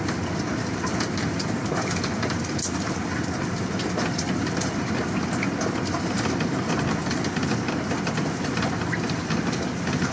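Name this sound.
water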